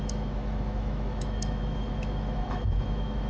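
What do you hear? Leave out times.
Computer mouse clicking, several press-and-release pairs of sharp clicks, over a steady electrical hum.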